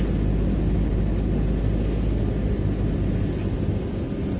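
Camper van driving on a wet road, heard from inside the cabin as a steady low rumble of engine and road noise.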